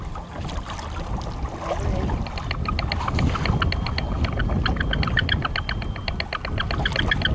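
Fishing reel clicking rapidly and evenly, about eight clicks a second, starting about two and a half seconds in, over a steady rumble of wind and lake water against the boat.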